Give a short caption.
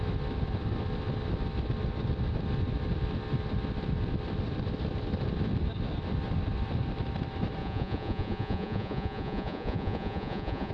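Motorboat engine running steadily at towing speed, with a constant rush of wind and water noise under its hum.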